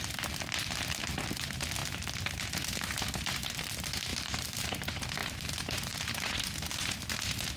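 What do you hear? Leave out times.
Large wood bonfire crackling: a dense, irregular stream of sharp snaps and pops.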